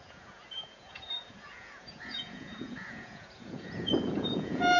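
A few short bird calls over quiet open-air ambience. Then the low rumble of an approaching train builds, and near the end a WAG9 electric locomotive's horn starts a loud, steady blast.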